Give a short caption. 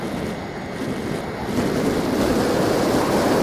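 Radio-controlled model airplane in flight, heard from its own onboard camera.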